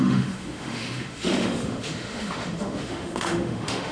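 Lecture-hall background during a pause: faint, indistinct voices and movement of people in the room, with a couple of short sharp knocks near the end.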